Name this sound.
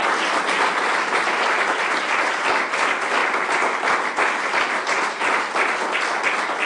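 applause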